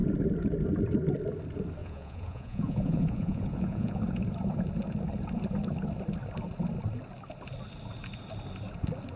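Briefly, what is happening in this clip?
Underwater sound of a scuba diver breathing through a regulator: short hisses of inhalation and long rumbling streams of exhaled bubbles, in slow cycles.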